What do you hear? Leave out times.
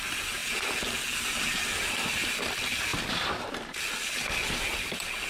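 Mountain bike riding over dirt singletrack: tyres rolling on the dirt, chain and frame rattling with scattered clicks, and the rear hub's freewheel ratcheting as the rider coasts.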